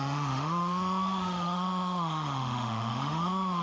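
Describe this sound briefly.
Two-stroke chainsaw idling.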